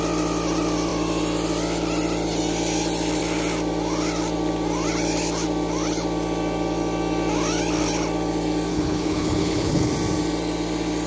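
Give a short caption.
Pen-style fossil-preparation scribe buzzing steadily as its tip chips chalk matrix away from an ammonite shell.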